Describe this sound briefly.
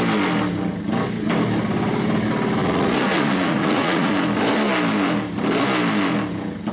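200cc Honda-engined drag bikes being revved hard.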